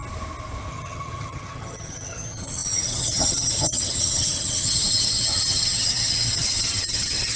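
TER regional passenger train pulling into the station and braking alongside the platform, its running gear rumbling. From about two and a half seconds in, a loud high-pitched squeal of wheels and brakes rises as it slows to a stop.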